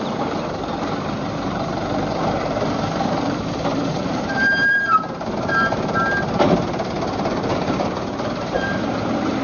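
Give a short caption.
A loaded Mitsubishi Fuso dump truck's diesel engine running as the truck moves slowly.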